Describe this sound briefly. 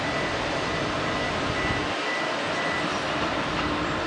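Diesel locomotive running as it rolls slowly along the track, a steady engine rumble, with a thin high tone pulsing on and off through most of it.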